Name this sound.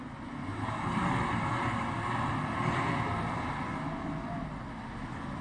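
engine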